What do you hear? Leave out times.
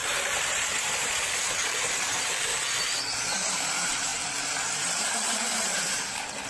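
Plastic toy vehicles pushed by hand along a toy road, their plastic wheels and gearing rattling as they roll.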